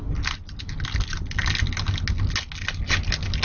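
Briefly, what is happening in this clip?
Foil trading-card pack wrapper crinkling and crackling as it is handled and torn open.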